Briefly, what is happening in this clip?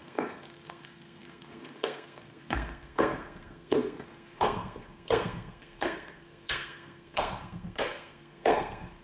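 Blue fluffy slime made from toilet paper, glue and shaving foam being stretched and poked with fingers, giving sharp popping crackles as trapped air bursts.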